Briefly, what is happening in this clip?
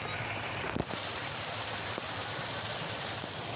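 Water gushing from a tube well's discharge pipe and splashing into a concrete tank: a steady rushing.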